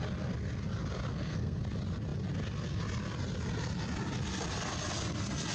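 Jet engines of an Embraer 195 regional jet on landing approach, passing low overhead: a steady low rumble with a rushing hiss that grows louder near the end as the aircraft closes in.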